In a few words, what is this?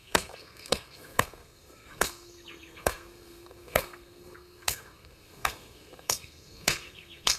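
knocking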